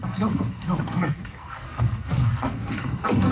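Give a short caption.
Indistinct low talk, with several wooden knocks and bumps as a cow is led into a wooden milking stanchion.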